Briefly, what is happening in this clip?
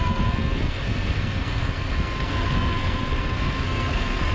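RC4WD Desert Runner 1/10 scale RC truck running.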